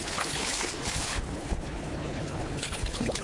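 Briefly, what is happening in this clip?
A hooked trout splashing and thrashing at the water surface as it is played to the bank, in two spells of splashing.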